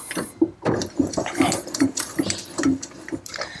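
Elevation handwheel and gearing of a 7.5cm le.IG 18 infantry gun being cranked by hand, giving an irregular run of small metallic clicks and ticks as the barrel rises.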